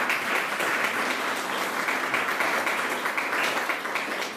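Audience applauding: a steady patter of many hands clapping together.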